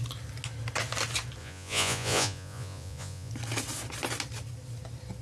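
Plastic bags crinkling, with light clicks and knocks, as bagged MGN linear rails are handled and lifted out of a foam packing tray.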